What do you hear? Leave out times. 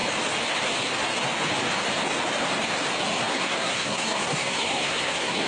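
Muddy water rushing steadily through a narrow ditch, with a few brief louder moments.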